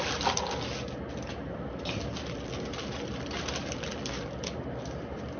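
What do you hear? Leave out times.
Kitchen handling sounds.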